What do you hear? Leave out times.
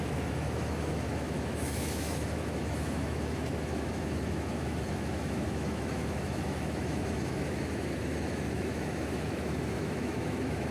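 Large diesel bus engine running steadily at low revs.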